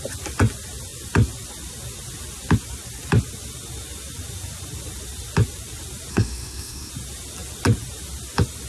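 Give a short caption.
Light taps on the recording phone's screen, about ten sharp clicks at irregular intervals over quiet room tone.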